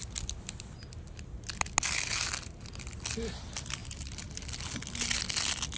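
Wolfdog puppy chewing and tugging at a plush toy: uneven crinkling and rustling with small clicks, busiest about one and a half to two and a half seconds in.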